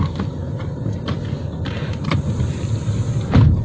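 Low, steady rumble of a car's engine and tyres heard from inside the cabin as the car creeps along, with a few light knocks and one sharp thump about three and a half seconds in.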